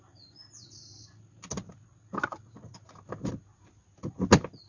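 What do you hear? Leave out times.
Steel parts of a small home-made engraver's vise clicking and knocking against each other and on a wooden floor as they are handled and fitted together.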